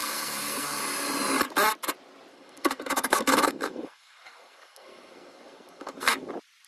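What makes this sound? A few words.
cordless drill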